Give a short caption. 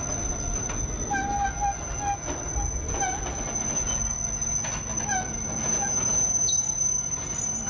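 Freight train rolling by with a loud rumble, its wheels letting out short high-pitched squeals over a steady high whine.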